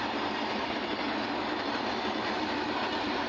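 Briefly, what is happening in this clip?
A freight train of open-top wagons passing close by, its wheels running over the rails with a steady, loud clatter.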